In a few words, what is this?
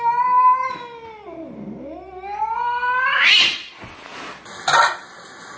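cat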